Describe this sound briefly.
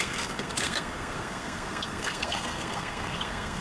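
Water poured from a metal canteen into a metal cup on a small camping stove, trickling faintly.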